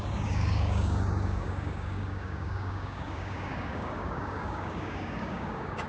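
Cars passing on the road beside the pavement, with steady tyre and engine noise; one goes by loudest about a second in, and another passes close near the end.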